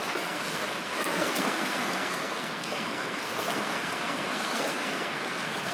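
Creek water running steadily, with a few faint clicks scattered through it and one slightly louder near the end.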